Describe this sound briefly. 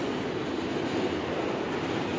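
Empty autorack freight cars rolling past: a steady rumble of steel wheels on rail.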